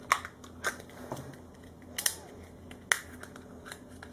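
Hard plastic Play-Doh playset pieces and a dough tub clicking and tapping as they are handled: several separate sharp clicks.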